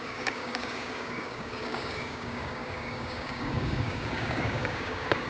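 Steady faint buzzing hum. Low rumble of wind and handling noise builds from about three and a half seconds in, with a few sharp rustles near the end.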